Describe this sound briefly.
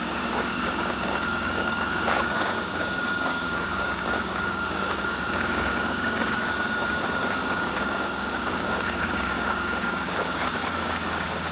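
An engine running steadily, with a steady high whine above a low hum.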